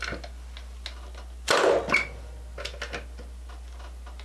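Sears Craftsman Industrial electric brad nailer firing a square cut nail into hard pallet wood: one sharp pop about one and a half seconds in, with a lighter knock just after it.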